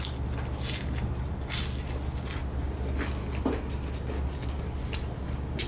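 Close-miked chewing of a strawberry French Pie, a flaky puff-pastry biscuit with jam: scattered short, crisp crunches of the pastry between the teeth, about a dozen over the few seconds.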